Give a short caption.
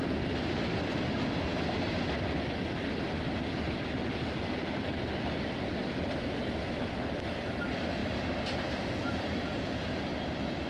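A train of loaded Southern Railway coal hopper cars rolling past with a steady rumble and wheel noise that slowly fades.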